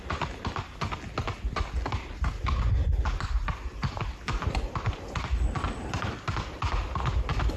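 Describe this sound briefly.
Shod-or-bare hooves of a Missouri Fox Trotter gelding under saddle striking asphalt in a quick, even clip-clop.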